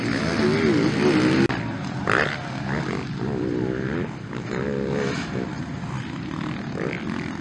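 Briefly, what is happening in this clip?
Motocross bikes' engines revving hard and dropping off again and again as riders jump and corner, with several abrupt jumps in the sound where shots change.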